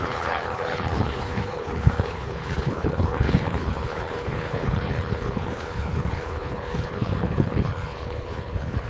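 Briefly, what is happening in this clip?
MTO Sport autogyro flying overhead, its engine and pusher propeller giving a steady drone that fades as it draws away.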